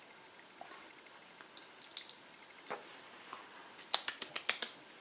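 Small clicks and taps of a skincare toner bottle and its cap being handled, with a quick run of about six sharp clicks about four seconds in.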